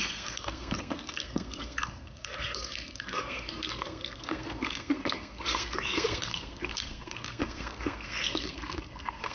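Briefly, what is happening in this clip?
Eating samgyetang: chewing and slurping of chicken and broth, with many irregular short clicks.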